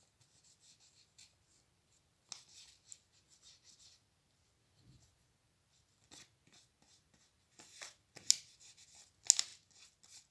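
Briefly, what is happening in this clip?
Paper card rustling and crackling as it is handled and glue is spread over it with a squeeze bottle's applicator tip: irregular scraping and crinkling.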